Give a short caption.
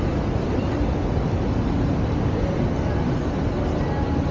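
Steady outdoor city ambience: a low, even rumble of road traffic with no distinct events.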